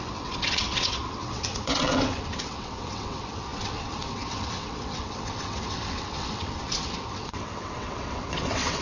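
Cooking noises at a gas hob: packets rustling and a sharp clank of metal cookware about one and a half seconds in, over a steady hiss from the burner and the simmering saucepan.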